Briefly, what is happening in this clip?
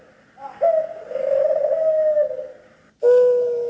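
A dove cooing over and over.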